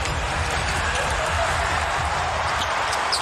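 Arena crowd noise during live play, with a basketball being dribbled on the hardwood court.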